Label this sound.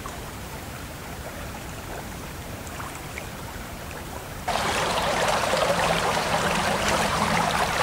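stream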